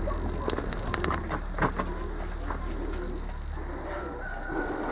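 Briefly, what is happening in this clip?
A bird cooing, over a steady low rumble and scattered short clicks.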